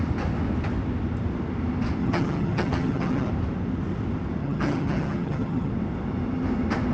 basel SBB station - Passing freight train
Passing freight train in Basel train station, measured from platform
Train de fret passant en gare de Bâle (capturé à quai)
Basel, Switzerland